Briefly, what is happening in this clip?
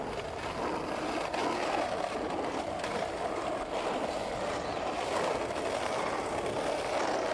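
Skateboard wheels rolling over asphalt: a steady rumble.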